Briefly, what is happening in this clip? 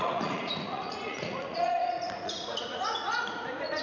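Live youth basketball play in a large, echoing hall: the ball bouncing on the wooden court, with players and coaches shouting and calling.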